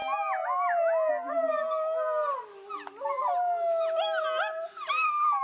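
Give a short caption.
Wolf pups howling together: several high, wavering howls overlapping, with short sharp cries among them.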